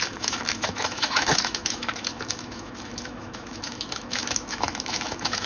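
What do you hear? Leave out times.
Trading cards being handled in the hands: a rapid, irregular run of light clicks, rustles and crinkles.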